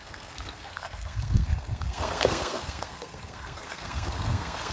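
Splashing and churning water from a crowd of farmed fish thrashing at a pond's surface as feed is thrown in. It starts about halfway through and builds, after a few low rumbles.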